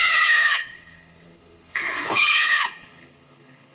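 A cat meowing twice: one call just under a second long at the start, and a second about two seconds in.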